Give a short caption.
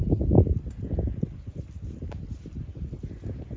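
Wind buffeting the microphone.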